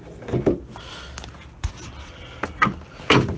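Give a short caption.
The hood of a 2015 Ford Focus being opened: a series of clicks and metallic clunks as the hood latch is released and the hood is raised.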